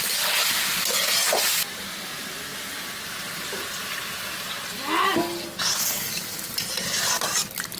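Metal ladle stirring and scraping chicken in a metal kadai, clicking against the pan over the sizzle of the frying. The stirring stops about one and a half seconds in, leaving a steady quieter sizzle, and the clicking starts again in the last few seconds.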